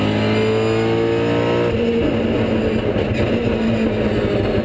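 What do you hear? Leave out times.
Holden Commodore V8 Supercar's V8 engine heard from inside the cockpit while lapping, its note climbing under acceleration and dropping in steps at gear changes and lifts several times.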